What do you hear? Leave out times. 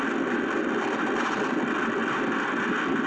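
Steady, even rush of strong wind and heavy wind-driven rain.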